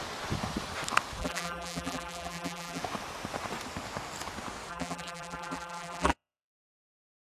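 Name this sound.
horse hooves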